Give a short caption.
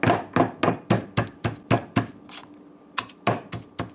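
Stone pestle pounding garlic cloves in a heavy stone mortar.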